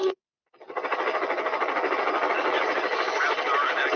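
Helicopter rotor chopping with a fast, even beat, played back from a video over the computer audio, starting about a second in after a short gap of silence. The last word of a voice is heard at the very start.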